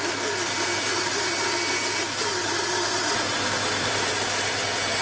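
Band saw running steadily and cutting the curved outline of a wooden knife handle. The pitch of the cut wavers through the first three seconds or so.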